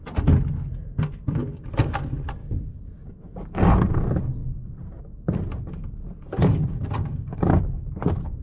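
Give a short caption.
Combine harvester's air filter housing being unlatched and the cover and large filter element worked loose: a series of short sharp clunks and knocks.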